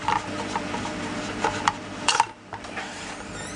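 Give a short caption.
The Hatsan Gladius air rifle's air cylinder being unscrewed by hand: irregular metallic clicks and rubbing of the threads and cylinder against the stock.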